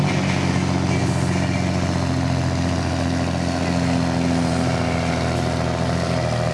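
Scania P92 truck's diesel engine running hard under full load as it pulls a weight-transfer sled, holding a steady pitch.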